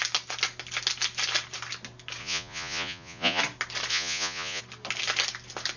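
Plastic blister packaging of an HP 65 black ink cartridge being cut and pulled open by hand, a rapid, irregular run of crisp crackles and crinkles.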